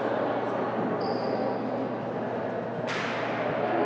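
Voices chattering and echoing in a large gymnasium, with a short high squeak about a second in and one sharp slap with a ringing echo about three seconds in.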